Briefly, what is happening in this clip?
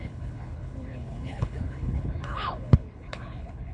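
Beach volleyball play.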